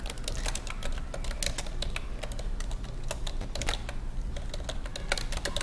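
Computer keyboard typing: a run of quick, irregular keystrokes as a title of a couple of words is typed in.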